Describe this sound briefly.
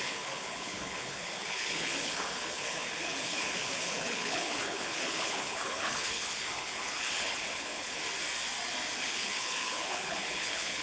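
Overhead-driven sheep shearing handpiece running steadily as it cuts through the fleece, an unbroken high hissing whir.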